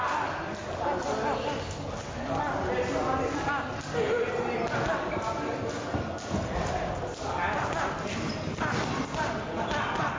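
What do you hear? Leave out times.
Boxing gloves punching a double-end bag: a run of quick, irregular thuds as the bag is hit and rebounds, with people talking in the background.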